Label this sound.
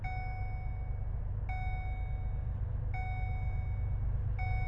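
crossing bell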